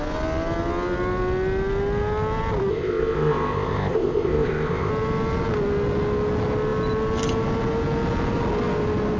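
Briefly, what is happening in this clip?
Kawasaki ZX-10R's inline-four engine heard from on the bike under hard acceleration.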